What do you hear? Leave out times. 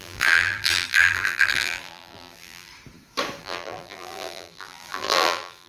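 Plastic toy truck knocked about and pushed across a tiled floor: irregular clatters and scrapes.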